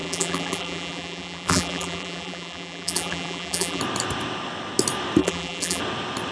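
Computer keyboard keystrokes and clicks tapping in scattered clusters, with one louder sharp click about one and a half seconds in and a short low thud near the end. A faint steady high whine runs underneath.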